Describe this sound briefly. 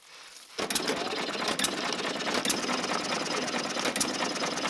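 Rock salt pouring onto crushed ice in an ice cream freezer bucket, a soft hiss.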